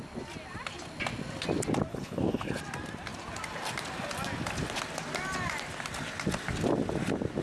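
Indistinct talk from several people, with scattered sharp taps throughout.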